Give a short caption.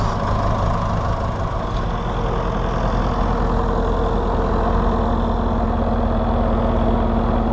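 Massey Ferguson 168 tractor's four-cylinder diesel engine running steadily at a constant speed.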